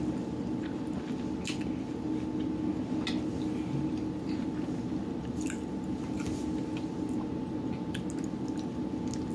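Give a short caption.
A person chewing a mouthful of falafel taco with the mouth closed: wet chewing with scattered small clicks and smacks, over a steady background hum.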